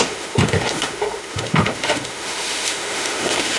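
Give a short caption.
Handling noise on a tabletop: scattered light clicks, knocks and clatter of knives and the parts of a knife sharpening system being moved and set down, a dozen or so separate sounds with quiet gaps between.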